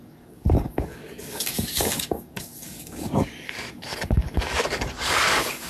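Handling noise: a sheet of paper being moved and rustled on a wooden table, with scattered knocks and one sharp thump about two-thirds of the way through, then a longer rustle near the end.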